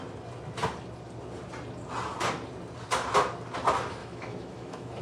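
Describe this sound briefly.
Kitchen cabinet doors and pans knocking and clattering as someone rummages through the cupboards for a pan.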